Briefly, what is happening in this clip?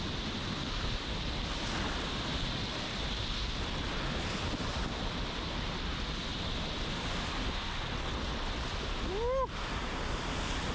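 Whitewater rapids rushing and splashing around a kayak, with wind buffeting the action camera's microphone.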